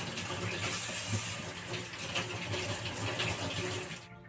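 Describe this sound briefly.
Kitchen faucet running hard, water splashing onto sweet potatoes being rubbed clean by hand in a stainless steel sink.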